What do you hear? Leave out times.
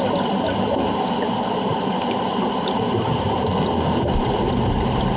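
Underwater ambient noise picked up by a camera in its housing: a steady hiss and low rumble with faint scattered crackles and clicks.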